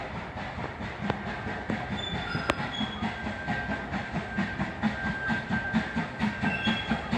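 Narrow-gauge steam locomotive approaching out of sight, its exhaust chuffing in a steady beat of about two to three a second that grows louder.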